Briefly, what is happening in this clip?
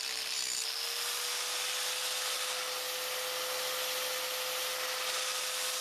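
Hand-held grinder with a thin abrasive wheel running steadily and grinding metal off a full roller rocker arm, grinding clearance so the rocker no longer hits its stud.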